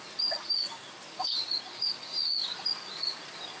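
Small bird chirping: a run of short, high chirps, about two a second, over a faint steady hiss.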